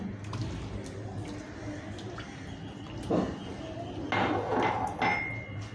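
Wooden spatula stirring a watery potato curry in a granite-coated pot, with faint wet stirring sounds. Then come a few sharp knocks of the spatula against the pot, from about three and a half to five seconds in. The loudest knocks leave the pot ringing briefly.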